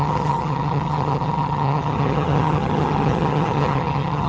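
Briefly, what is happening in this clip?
Kawasaki Nippon Sharyo C751B metro train running between stations, heard from inside the car over its motors, with a steady rumble of wheels on track and a constant high whine.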